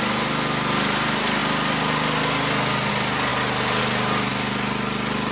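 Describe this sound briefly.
Small engine of a propane-powered walk-behind floor burnisher running steadily at working speed, its pad spinning against the tile floor, a loud, even drone.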